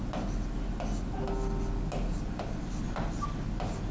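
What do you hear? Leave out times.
Pen tip tapping and ticking against the glass of an interactive display as words are handwritten on it.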